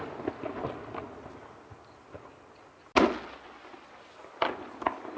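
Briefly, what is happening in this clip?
Aerial firework shells bursting.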